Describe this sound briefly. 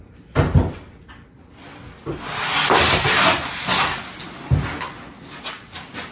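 Knocks and bumps from a heavy wooden pedestal table being handled and turned over onto its legs.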